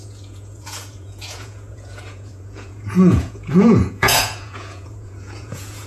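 Cutlery on a plate: a few light taps, then one sharp clink about two thirds of the way through, the loudest sound. Just before the clink come two short pitched sounds that rise and fall, over a steady low hum.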